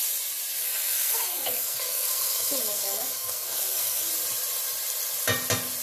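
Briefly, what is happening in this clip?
Onion and meat frying in oil in a pan.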